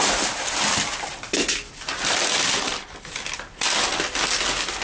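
Newspaper packing crumpling and tearing as it is pulled off a parcel by hand, in irregular bursts, with a brief lull about three seconds in.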